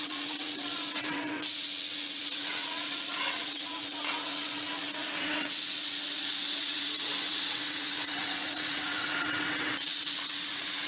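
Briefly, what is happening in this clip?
Woodworking machinery running continuously: a steady motor hum under a loud hiss, as a dowel rounding machine spins and cuts wooden dowels.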